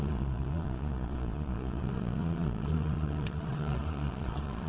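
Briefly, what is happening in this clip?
Car engine and road noise heard from inside the cabin while driving slowly in city traffic: a steady low rumble with an engine hum that rises and falls a little in pitch.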